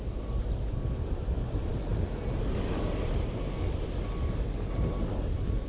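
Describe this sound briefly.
Wind buffeting the microphone over the wash of breaking surf.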